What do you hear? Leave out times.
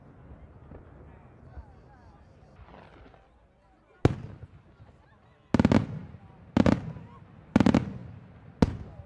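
Aerial firework shells bursting: a dozen or so sharp, loud bangs at irregular intervals, each trailing off in an echo, in two clusters.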